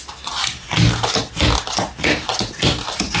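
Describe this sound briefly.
Playing cards being dealt one by one onto a table: a run of soft, irregular taps and flicks.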